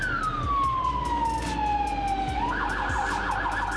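Ambulance siren heard from inside the moving ambulance's cab, sounding on an emergency call: a slow wail falling in pitch, switching about two and a half seconds in to a fast yelp of about six sweeps a second, over the low rumble of the engine.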